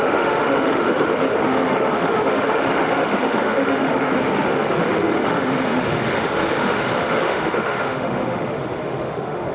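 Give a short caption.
Container freight train hauled by two ÖBB Taurus electric locomotives passing close by, its wheels and wagons making a loud, steady rolling noise.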